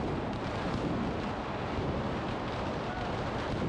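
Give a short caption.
Mascletà firecracker barrage: a dense, continuous run of bangs merging into one another.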